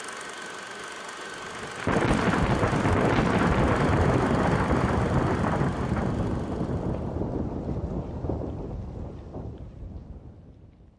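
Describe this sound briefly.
A faint steady background.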